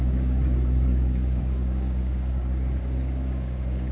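Car engine idling with a low, steady note.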